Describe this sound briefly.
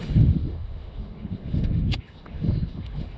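Gusting wind buffeting a GoPro action camera's microphone, with a couple of sharp clicks and faint high bird chirps now and then.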